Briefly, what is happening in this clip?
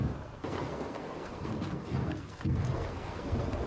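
Wind buffeting the microphone over choppy sea water lapping and splashing around a small boat, in rushing surges.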